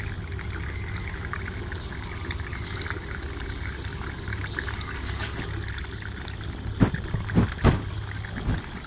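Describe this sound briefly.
Water pouring and trickling steadily from the spouts of a tiered bamboo tabletop fountain into bamboo cups and a pebble-filled bowl.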